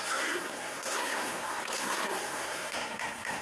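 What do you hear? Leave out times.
Mutton karahi sizzling in butter and ghee in a steel karahi over a high flame, while a metal spoon stirs and scrapes the meat and masala around the pan in repeated irregular strokes: the bhunai stage, frying the curry down.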